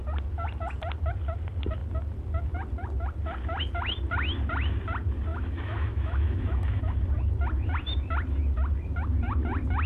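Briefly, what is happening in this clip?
Rapid high squeaks and chitters in quick runs, presented as the call of a brown hare, over a low steady hum.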